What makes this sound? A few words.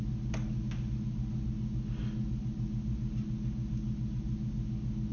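hum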